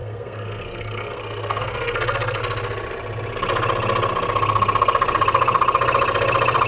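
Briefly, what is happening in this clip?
Scroll saw running and cutting a dovetail into a small wooden board.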